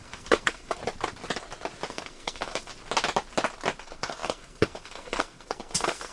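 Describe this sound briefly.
Wood fire crackling in a small wood-burning stove, with a dense, irregular run of pops and ticks.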